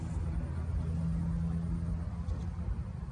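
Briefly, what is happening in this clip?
Steady low rumble of an approaching Airbus A330-300 airliner on final approach, its Rolls-Royce Trent 700 engines heard from a distance.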